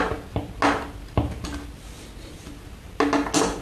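Sharp knocks as a small screw is tapped into a plywood board, each with a brief ring. There are about four in the first second and a half, a pause, then a quick run of five near the end.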